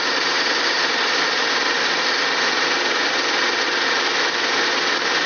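Monarch Model K metal lathe running steadily, with a parting tool cutting into the spinning screw blank to part it off.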